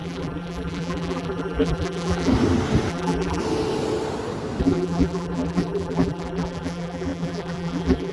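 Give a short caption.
South Western Railway Class 450 Desiro electric multiple unit arriving at a platform and passing close by, slowing.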